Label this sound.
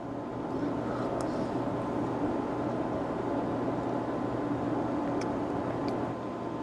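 machine noise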